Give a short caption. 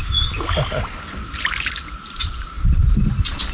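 Water dripping and trickling beside a canoe.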